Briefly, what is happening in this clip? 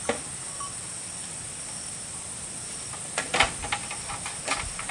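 Steady high-pitched insect chorus, crickets or similar.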